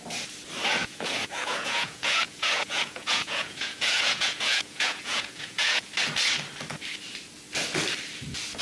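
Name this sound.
paintbrush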